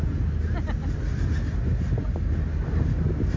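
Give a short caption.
Passenger train rolling along the track, a loud, steady low rumble of the wheels and running gear heard from aboard.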